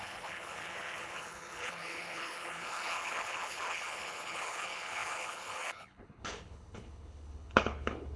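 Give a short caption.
Electric pressure washer running with a steady buzzing whine and the hiss of its water jet spraying onto a steering rack on concrete.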